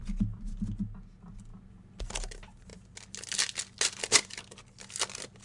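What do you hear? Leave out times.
A 2019-20 NBA Hoops trading-card pack being torn open.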